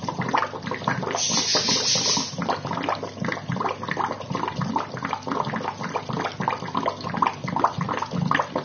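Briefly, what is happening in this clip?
Aquarium bubbler gurgling steadily, a rapid, irregular stream of bubbles popping and splashing at the water.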